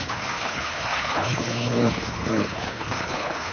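Rally car engine revving as the car speeds away along a wet tarmac stage, over a steady hiss of tyres on the wet road throwing up spray. The engine note climbs again about one and a half seconds in.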